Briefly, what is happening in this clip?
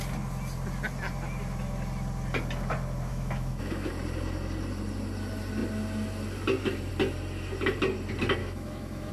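Mini excavator's diesel engine running steadily under load as it digs and swings soil.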